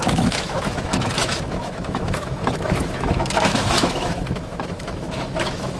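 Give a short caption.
Jeep driving over a rough off-road trail: a steady rumble of the engine and tyres, broken by repeated sharp knocks, rattles and scrapes as the body bounces and brush drags along its sides, scratching the paint.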